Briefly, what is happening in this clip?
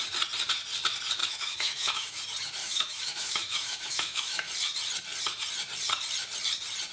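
Steel knife blade stroked rapidly back and forth on a diamond sharpening plate, a continuous gritty rasp, as the edge bevels are reground.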